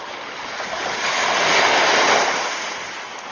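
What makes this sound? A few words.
waves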